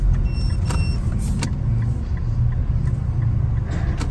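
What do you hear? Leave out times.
Car engine idling, a low steady rumble.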